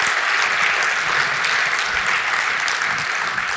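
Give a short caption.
A large audience applauding steadily at the close of a talk, many hands clapping at once, starting suddenly.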